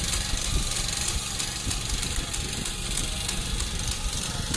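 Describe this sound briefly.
Kubota four-row walk-behind rice transplanter's small engine running steadily as the machine works through a flooded paddy.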